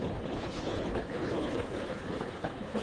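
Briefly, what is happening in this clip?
PCC streetcars running on street track.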